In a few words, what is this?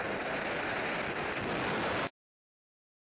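wind noise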